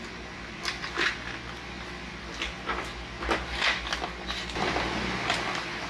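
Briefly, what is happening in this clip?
Handling noise from a modular motorcycle helmet being lifted and pulled on over the head: scattered soft knocks and rustles of the hard shell and padding.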